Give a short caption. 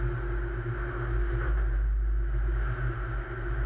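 Metro train running through a tunnel: a steady deep rumble with a constant motor whine on top.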